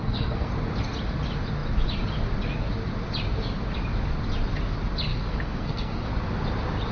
同安廟, Jhuangwei Township - In the temple
In front of the temple, Traffic Sound, Birdsong sound, Small village
Sony PCM D50+ Soundman OKM II